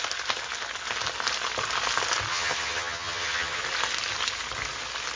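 Onions frying in plenty of hot oil sizzle steadily as tomato halves are added and pushed around the pan. A wooden spatula knocks softly against the pan now and then.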